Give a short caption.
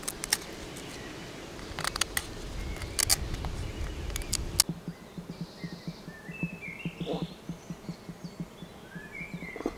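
Outdoor ambience with birds chirping and an irregular series of sharp clicks and clinks.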